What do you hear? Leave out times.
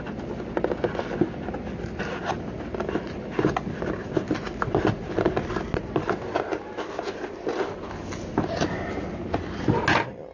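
Cardboard mailing box being pried and torn open by hand: a run of scrapes, rips and small clicks.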